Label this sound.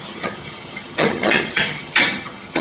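metal parts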